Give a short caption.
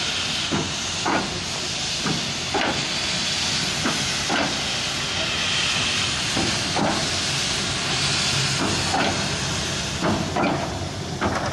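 Class 38 (Prussian P 8) steam locomotive 38 3199 standing in steam, with a steady hiss of escaping steam.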